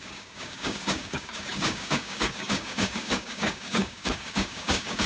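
A pillow being shaken and jolted down into its fabric pillowcase: a steady run of soft flapping thumps, about three a second, growing louder as it goes.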